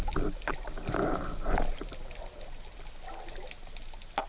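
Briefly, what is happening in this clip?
Underwater sound picked up through a camera housing during a breath-hold spearfishing dive.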